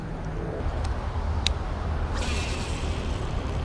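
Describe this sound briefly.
Wind buffeting the microphone: a steady low rumble, with a few sharp clicks along the way.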